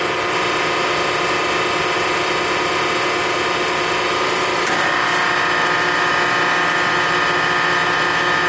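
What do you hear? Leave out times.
Enerpac hydraulic power unit of a Parker 83C-001 hose crimper running steadily through a crimp cycle, a continuous machine hum with several fixed tones.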